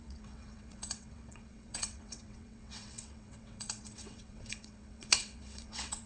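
Computer keyboard keys and clicks tapped at irregular intervals, with one sharper click about five seconds in, over a steady low electrical hum.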